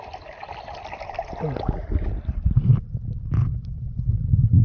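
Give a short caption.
Shallow forest stream trickling, heard in the air.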